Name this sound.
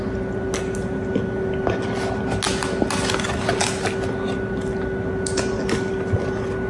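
clicks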